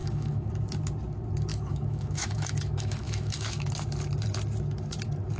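Foil trading-card pack wrapper crinkling and tearing as it is ripped open and peeled off the cards by hand, a run of irregular crackles over a low steady hum.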